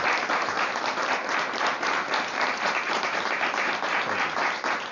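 Audience applauding, many hands clapping densely and steadily.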